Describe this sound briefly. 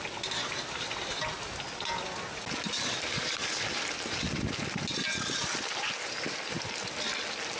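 Egg korma sizzling in a large metal pot, stirred with a metal spatula that scrapes and clicks against the pot, and a metal lid clanking as it is lifted off and put back.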